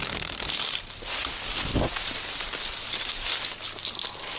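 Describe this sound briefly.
Leaves and twigs rustling and crackling in short, irregular bursts as a hand pushes through tree foliage.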